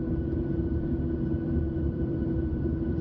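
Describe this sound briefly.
Cabin sound of a Boeing 737-800 taxiing, its CFM56-7B engines at idle: a steady hum with several constant tones over a low rumble from the airframe and wheels.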